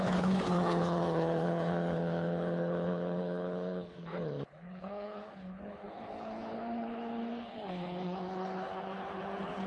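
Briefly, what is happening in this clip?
Rally cars driving flat out on a gravel stage, engines at high revs, the pitch stepping down and climbing again through gear changes.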